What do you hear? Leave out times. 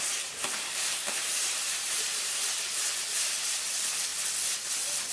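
Ground-firework wheels on a metal frame igniting.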